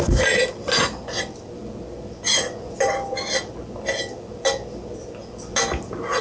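A handful of short clinks and knocks from a stainless steel insulated drinking mug being picked up and handled, the loudest a low knock near the start, with quiet sips through its straw.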